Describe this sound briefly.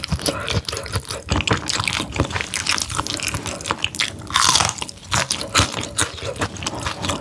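Close-miked chewing and biting of whole steamed squid: a steady run of irregular clicks and wet mouth sounds as the rubbery flesh is bitten off and chewed.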